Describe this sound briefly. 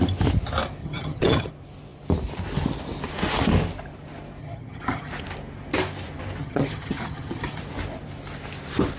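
Cardboard boxes being lifted out of a larger carton: cardboard rustling and scraping, with irregular knocks as boxes bump and are set down.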